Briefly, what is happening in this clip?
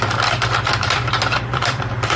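Rapid, irregular plastic clicking and rattling from a baby's activity table as a hand flicks and slides its moving pieces, over a steady low hum.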